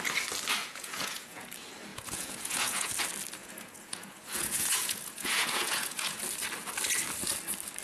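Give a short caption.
Padded bubble mailer and plastic bubble wrap crinkling and rustling in irregular bursts as they are cut open with scissors and pulled apart by hand.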